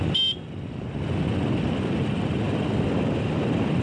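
Wind blowing across an outdoor phone microphone: a steady rumbling rush of noise. A brief high tone sounds about half a second in, and the noise dips for a moment after it.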